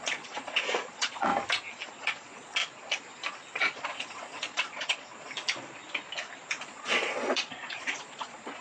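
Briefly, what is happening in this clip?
Close-up eating sounds of people eating rice by hand: chewing and lip smacking, heard as a steady stream of irregular short clicks, a few of them louder.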